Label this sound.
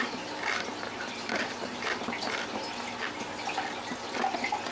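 hand reamer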